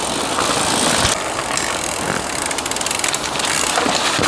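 Downhill mountain bike on a dirt trail: tyres on loose soil and rapid ticking from the rear hub as it coasts, getting louder toward the end as the bike comes closer.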